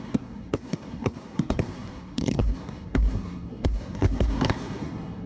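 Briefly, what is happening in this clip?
Aerial fireworks display: a rapid string of sharp bangs from bursting shells, dozens of reports in quick succession.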